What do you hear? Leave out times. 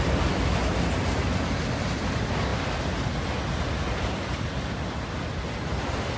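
Freight train of autorack cars rolling past at steady speed: a continuous noise of steel wheels on the rails, strongest in the low end, easing slowly in level.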